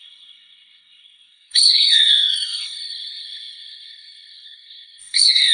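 A bird of prey's shrill, whistled scream, heard twice. Each call starts sharply and slides down in pitch over about a second, then leaves a ringing tail.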